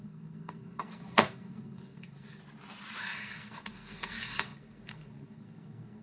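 Hands handling a DVD box set: a few light clicks and one sharp click about one and a half seconds in, then the card episode booklet sliding and rubbing against the case, twice.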